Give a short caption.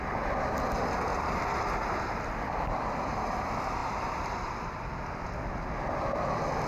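Vehicles passing on a wet road.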